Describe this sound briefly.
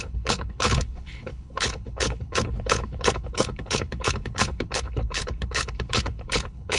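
Socket ratchet clicking in runs of sharp strokes with short pauses, driving in the screws that hold the replacement blower motor in a 2008 Pontiac G5's HVAC housing.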